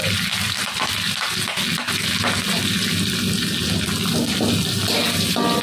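Shallots, garlic and chillies sizzling as they hit hot oil in a wok, stirred with a metal spatula that scrapes and clicks against the pan.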